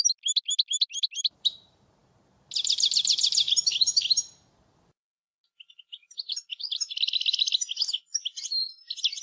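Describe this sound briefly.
European goldfinch of the large 'major' race singing: runs of rapid twittering trills and buzzy notes with brief pauses between phrases.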